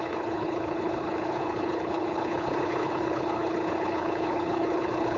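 Yamaha 15 hp outboard motor idling steadily while its idle mixture screw is turned in to tune the idle, the motor having been on the edge of dying.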